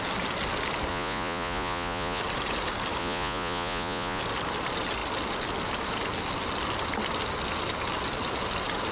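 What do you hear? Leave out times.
Pieces of meat sizzling steadily in a titanium frying pan over a wood stove's coals.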